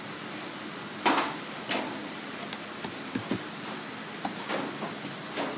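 Computer mouse clicking about eight times at irregular intervals, with a steady high-pitched whine underneath.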